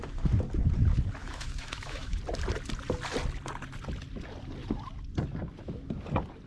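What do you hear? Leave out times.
Irregular knocks, bumps and scrapes against a plastic fishing kayak as gear is handled on board, with heavy thuds through the hull now and then.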